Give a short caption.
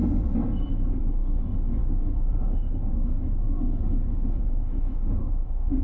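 JR West 221 series electric train heard from the cab: a steady low rumble with a few faint steady tones above it.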